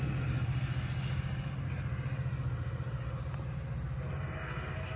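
MARC MP36PH-3C diesel locomotive's engine rumbling with a fast, even pulse as the train pulls away, slowly fading.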